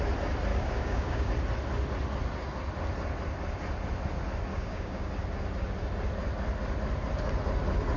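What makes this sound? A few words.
truck engine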